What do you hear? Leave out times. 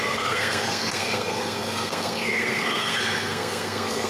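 Insects buzzing steadily.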